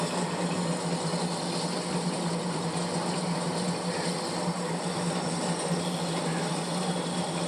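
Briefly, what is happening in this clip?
Metal lathe running with a steady hum, its tool cutting a V-groove into a spinning multi-groove belt pulley.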